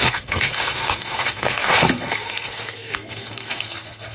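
Crunching of oven-baked cornstarch chunks: several sharp cracks in the first two seconds, the loudest about two seconds in, then quieter.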